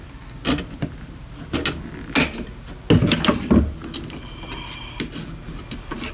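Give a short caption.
Handling of baling wire and a cardboard sign box with hand wire snips: scattered light clicks and taps.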